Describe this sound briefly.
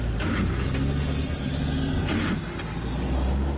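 Ultra4 race car's engine running with the car stopped, the revs rising and falling again and again, with scattered knocks and clunks.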